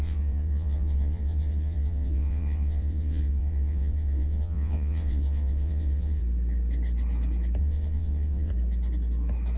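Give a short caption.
Faber-Castell Polychromos coloured pencil scratching lightly on the paper of a colouring book in many short strokes, over a steady low hum.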